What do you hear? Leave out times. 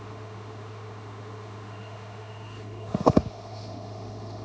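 A steady low hum.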